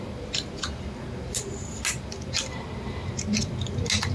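A handful of small, sharp clicks and taps as a smartwatch and its cardboard packaging insert are handled and the watch is pulled off the insert. The loudest click comes about two seconds in and another near the end.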